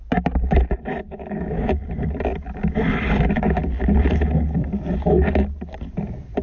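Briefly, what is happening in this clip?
Muffled underwater noise picked up by a camera housing mounted on a speargun as the diver swims: a steady low rumble of water with irregular scrapes and knocks from the gear.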